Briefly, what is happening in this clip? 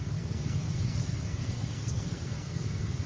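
Steady low outdoor rumble, with a few short, high rising chirps and a couple of faint clicks over it.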